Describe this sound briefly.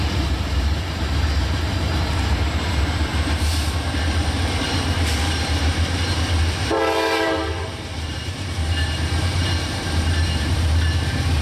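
Approaching diesel freight train sounding its air horn.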